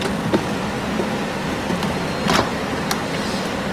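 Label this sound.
pressure cooker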